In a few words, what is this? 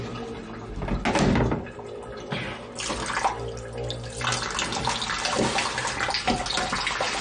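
water tap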